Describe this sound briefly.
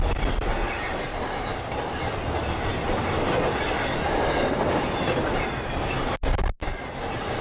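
BNSF train rolling past, its wheels running steadily on the rails with faint wavering squeal and scattered clacks.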